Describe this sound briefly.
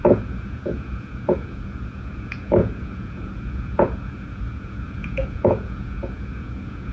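Light clicks and taps from fly-tying work at a vise, with tools and materials being handled: about eight short, uneven knocks over a faint steady hum.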